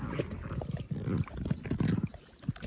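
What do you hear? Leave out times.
Inflated rubber inner tube creaking as it is rubbed and shifted, in several low, rough creaks.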